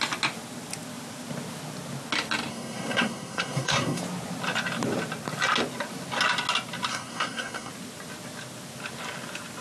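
Light, irregular plastic clicks and taps of HO-scale model train pieces being handled and set down on the layout, faint, with the sharpest click about three and a half seconds in and a run of small clicks soon after.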